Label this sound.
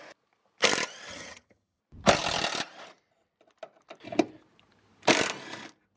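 impact gun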